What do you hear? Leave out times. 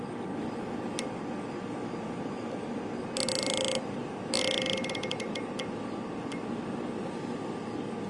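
Turret on a Tangent Theta 5-25 riflescope being dialed, giving runs of crisp, positive detent clicks in several short bursts with pauses between.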